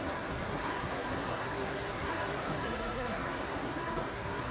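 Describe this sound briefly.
Steady rush of wind over the airframe with a constant motor and propeller whine underneath, picked up by the camera on board an FPV model aircraft in level flight.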